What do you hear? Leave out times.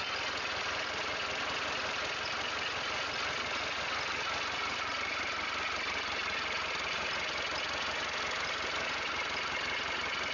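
Perkins four-cylinder diesel engine of a Chamberlain R1250 tractor crane running at a steady idle, firing on all four cylinders.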